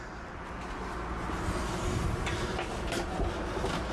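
A steady low rumbling noise swells over the first second and a half and then holds. A few light knocks come about two to three seconds in as the caravan's dinette table is handled.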